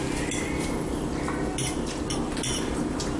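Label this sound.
cutlery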